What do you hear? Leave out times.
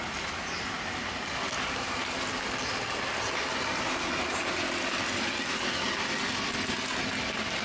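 A passing vehicle on the street.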